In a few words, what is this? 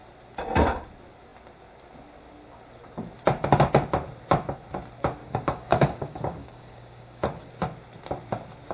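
spatula stirring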